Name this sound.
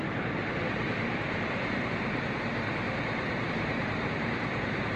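engine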